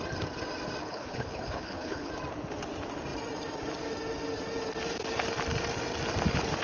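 Fiido L3 electric folding bike riding under power: the 350 W hub motor whines steadily over the low rumble of wind on the microphone and tyre noise, with a few sharp rattles in the second half as the bike rolls onto gravel.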